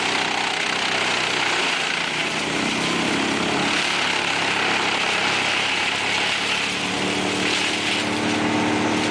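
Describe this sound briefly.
Large mobile wood chipper running hard as a crane grapple feeds it bundles of branches, the engine and cutter drone mixed with a steady hiss of wood being chipped and blown out through the spout. The engine pitch wavers and recovers a few times as it takes the load.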